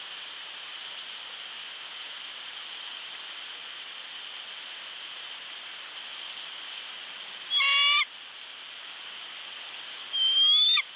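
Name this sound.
bald eagle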